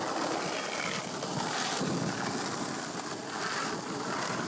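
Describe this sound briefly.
Skateboard wheels rolling over an asphalt path: a steady gritty rumble, with a few knocks from the board along the way.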